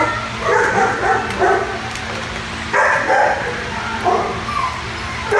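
Dogs barking and yipping in repeated short bursts, bunched every second or two, over a steady low hum.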